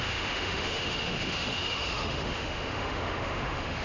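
Wind rushing over an action camera's microphone as a bicycle rides down a city street, with a heavy truck's engine running close alongside.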